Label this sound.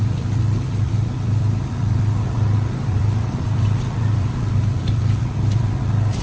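motor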